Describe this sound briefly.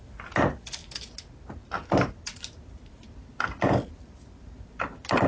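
Markers and pens dropped one at a time into drilled holes in a wooden pen holder, each landing with a short wooden knock.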